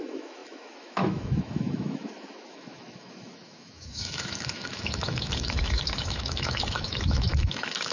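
A single sharp knock about a second in, as the glass oil bottle is set down. From about three and a half seconds in, red bell pepper strips go into hot oil in a wok and sizzle and crackle, getting louder as more are added.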